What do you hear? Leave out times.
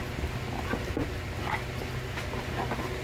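Hands handling a cardboard box insert while taking out a white mesh Wi‑Fi unit: scattered light scrapes and taps.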